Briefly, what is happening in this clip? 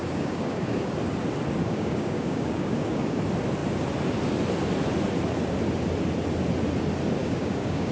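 Pacific Ocean surf breaking on the beach: a steady rush of waves that swells gently a few times.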